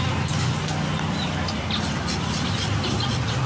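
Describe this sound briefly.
Small knife scraping and cleaning pieces of fish in a metal basin of water, with light drips, small splashes and scattered clicks over a steady low hum.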